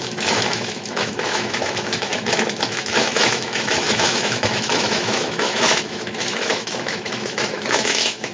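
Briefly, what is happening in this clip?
Clear plastic poly bag crinkling and crackling as hands pick at its tape and pull it open, in a dense unbroken run of small crackles.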